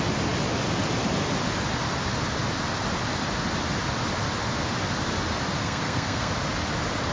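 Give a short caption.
Rushing mountain river.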